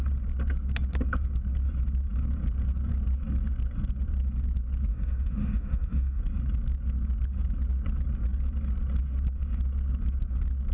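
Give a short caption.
Steady wind rumble on a bicycle-mounted action camera's microphone while riding, with the bicycle's tyre running on a concrete path.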